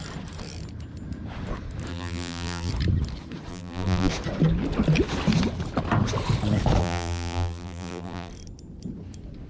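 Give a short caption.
Wind on the microphone and water lapping against a small aluminium boat.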